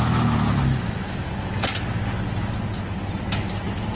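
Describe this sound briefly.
Off-road Jeep engine working hard as the Jeep climbs a steep rock ledge, revving up and down with the throttle.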